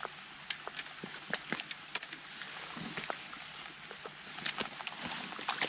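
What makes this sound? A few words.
rain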